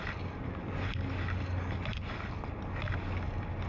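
Water and wind noise close to the water's surface with a steady low hum, broken by three sharp clicks about a second apart, while a fly angler plays a hooked fallfish.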